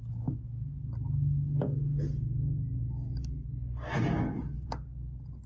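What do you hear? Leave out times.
Metal tweezers clicking and tapping against a phone's metal frame and battery as the parts are handled: a few sharp separate clicks.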